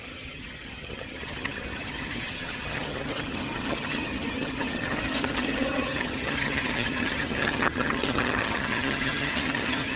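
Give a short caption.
Mountain bike riding over dirt singletrack: tyre and ride noise with wind on the camera microphone and a steady hum.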